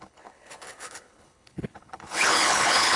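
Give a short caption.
Cordless drill spinning a small wire-brush attachment against a rusted crash-bar screw fitting, scouring out corrosion and debris. It runs in two spells with a steady whine.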